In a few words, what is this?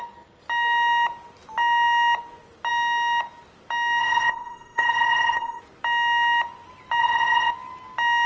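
level crossing alarm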